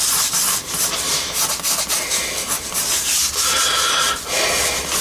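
Prismacolor Col-Erase blue pencil scratching across Bristol board in a run of short, quick drawing strokes.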